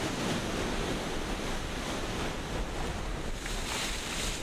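Sea surf washing against a rocky shore, with strong wind buffeting the microphone in a steady low rumble.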